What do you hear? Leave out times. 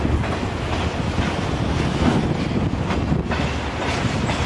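Freight train of empty centerbeam flatcars rolling past, with a steady low rumble of steel wheels on rail and repeated clickety-clack as the wheels cross rail joints.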